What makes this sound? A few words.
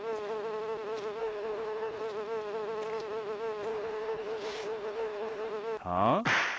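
buzzing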